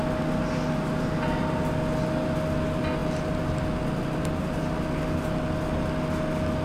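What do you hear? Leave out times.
Steady hum of laboratory equipment.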